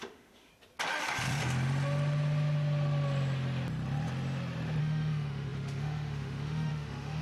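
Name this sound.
utility vehicle engine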